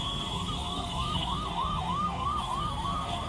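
Emergency vehicle siren in a fast yelp, sweeping up and down about four times a second, over the steady rumble of road traffic.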